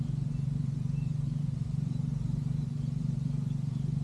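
An engine idling: a steady low hum with an even, rapid pulse.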